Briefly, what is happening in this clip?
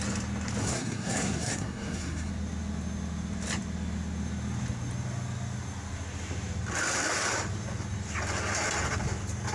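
Steady low hum of a running engine heard inside a motorhome.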